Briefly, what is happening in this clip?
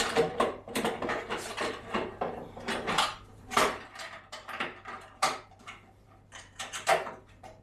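Hard plastic clattering and knocking as a dust chute is pushed back onto a combined jointer-planer and a vacuum hose is fitted into its port.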